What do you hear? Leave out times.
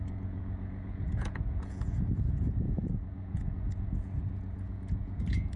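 A person eating seafood by hand, with chewing, slurping and short clicks of shells, over a steady low rumble.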